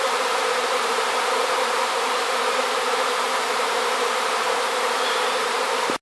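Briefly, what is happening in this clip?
Honey bee swarm in flight: the steady hum of thousands of bees leaving their hive together.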